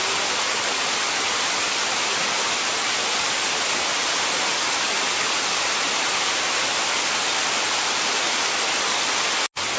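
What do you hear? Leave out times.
Steady rain falling on foliage, an even hiss.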